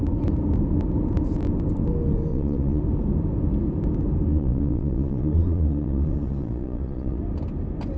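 Steady low rumble of road and engine noise heard inside a moving car's cabin at highway speed.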